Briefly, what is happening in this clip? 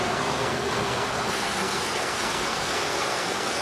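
Water rushing and splashing steadily along the hull of the moving solar catamaran Tûranor PlanetSolar, heard right at the waterline as an even, loud rush.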